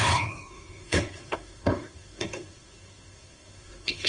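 A rice cooker's power cord and plug being handled: four light, sharp clicks and knocks spread over about a second and a half.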